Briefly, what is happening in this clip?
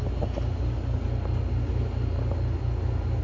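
A steady low rumble.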